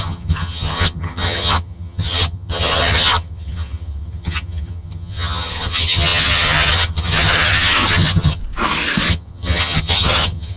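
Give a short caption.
Expanded polystyrene (EPS) insulation board being cut and handled on an EPS guillotine: a string of short scratchy rasps of the foam against the blade and table.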